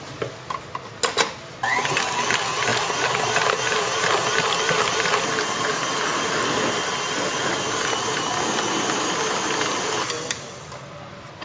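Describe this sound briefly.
KitchenAid stand mixer beating cream with its wire whisk attachment in a steel bowl.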